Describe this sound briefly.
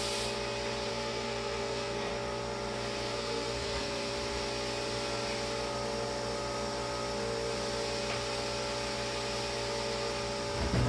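Lacquer spray gun hissing in bursts over the steady hum of the sprayer's motor.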